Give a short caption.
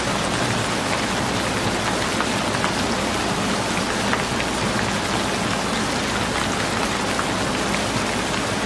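Steady rain falling, from a nature-sounds rain recording.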